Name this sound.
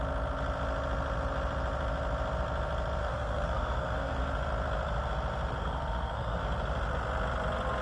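tractor engine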